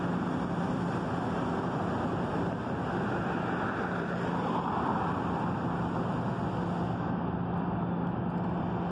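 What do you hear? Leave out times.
Street traffic noise, with cars passing close by, next to a standing articulated trolleybus. A steady low hum runs underneath.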